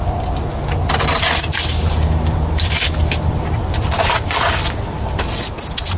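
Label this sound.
drawknife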